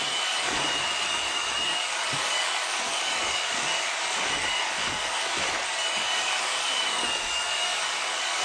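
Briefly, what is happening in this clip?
Half-inch DeWalt drill turning a bucket mortar-mixer auger through sand-and-cement deck mud in a five-gallon bucket.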